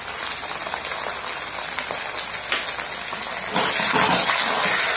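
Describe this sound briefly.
Chopped vegetables stir-frying in a steel wok: a steady sizzle, with the steel ladle scraping and clicking against the pan as it tosses them.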